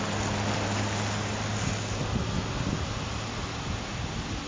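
Wind noise on the microphone over the steady low hum of a 2009 GMC C5500 bucket truck running to power its ETI aerial boom as the boom swings. The hum fades about two seconds in.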